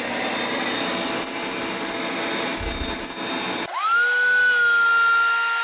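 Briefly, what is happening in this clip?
A shop vacuum starts up and runs.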